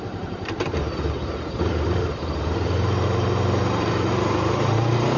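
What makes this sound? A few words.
motorcycle engine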